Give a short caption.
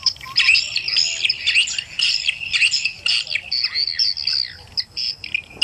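Swiftlets calling: a dense, continuous, rapid high-pitched twittering of many short chirps.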